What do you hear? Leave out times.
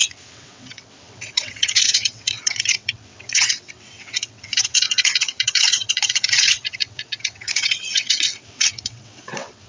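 Small toy train trucks handled in the hands: irregular clicks, clinks and light rattles of wheels and couplings, with a few brief rubbing scrapes.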